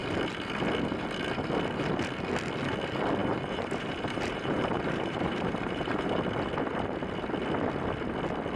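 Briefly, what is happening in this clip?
Track bicycle rolling fast on a wooden velodrome track, heard from right beside the front wheel: steady tyre hum and wind rushing over the microphone, with frequent small clicks and knocks throughout.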